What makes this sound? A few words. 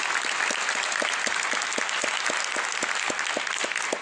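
applause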